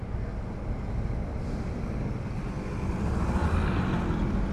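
Steady low engine and road rumble of a car driving slowly down a street, picked up by a camera mounted on the outside of the car's hood, growing louder about three seconds in.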